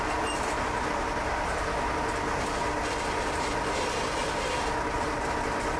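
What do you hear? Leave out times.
A large engine running steadily without revving, with a steady hum on top.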